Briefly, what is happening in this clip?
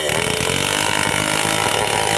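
Chainsaw ripping lengthwise through coconut palm logs, its engine note wavering up and down as the chain bites under load.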